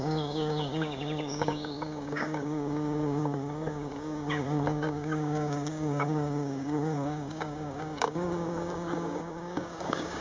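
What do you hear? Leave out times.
A bumblebee buzzing steadily close by.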